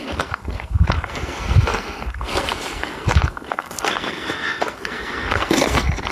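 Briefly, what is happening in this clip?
Footsteps crunching on a dry dirt and gravel trail as several hikers walk, a quick irregular run of steps.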